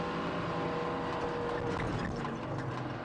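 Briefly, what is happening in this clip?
White 4000 truck's two-stroke Detroit Diesel engine pulling away and driving past.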